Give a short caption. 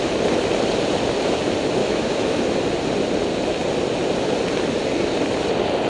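Steady wind rushing over a helmet camera's microphone while descending under an open parachute canopy.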